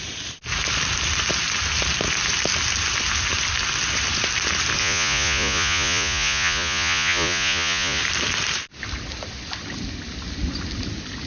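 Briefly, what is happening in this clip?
Pork slices sizzling as they fry on a hot flat stone over a wood fire: a steady, faint hiss with occasional pops.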